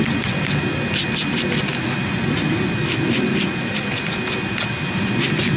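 Foam ink-blending pad being dabbed and rubbed over cardstock: a soft scuffing with scattered light ticks and taps as the pad meets the card.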